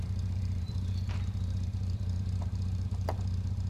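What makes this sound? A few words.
car engine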